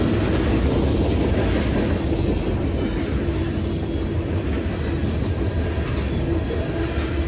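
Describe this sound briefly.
Freight cars of a manifest train rolling past: a steady, loud rumble with the wheels clattering over the rail.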